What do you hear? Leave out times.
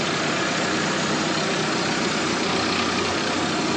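Heavy farm machinery engine running steadily.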